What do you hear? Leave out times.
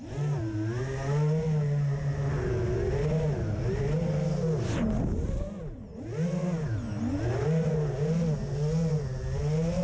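FPV quadcopter's brushless motors and propellers buzzing, the pitch rising and falling with the throttle.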